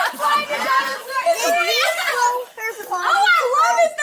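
Several high-pitched voices, children's among them, talking and exclaiming over one another in excited chatter.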